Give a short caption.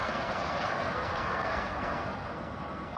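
Excavator demolishing a house.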